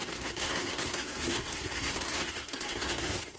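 Paper rustling and crinkling as an item is unwrapped from its paper wrapping by hand, dying down about three and a half seconds in.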